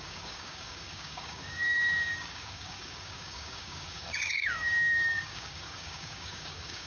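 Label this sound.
lory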